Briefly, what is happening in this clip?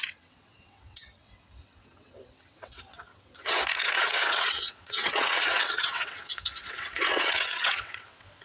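Palm kernels crackling and popping as they fry in a metal pot.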